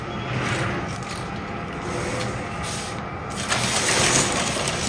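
Baking paper rustling and crinkling as hands roll a sheet of pizza dough up on it. The rustle grows louder and crackly about two-thirds of the way in.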